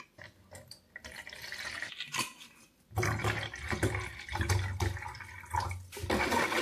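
Liquid poured into a plastic tub: a faint trickle about a second in, then a steady, louder pour of water from a large plastic bottle starting about three seconds in. Near the end come clicks and rattling as the plastic bottle is handled and capped.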